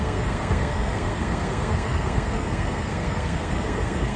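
Steady noise inside an Airbus A350 airliner at cruise: an unbroken rush of airflow and engine noise, deepest in the low end, holding level throughout.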